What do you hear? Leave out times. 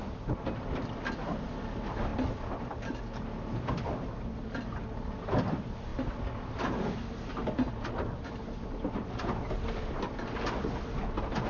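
Small aluminium boat rocking in rough, windy chop: a steady low rumble of wind and water with frequent knocks and splashes against the hull, and a faint steady motor hum underneath.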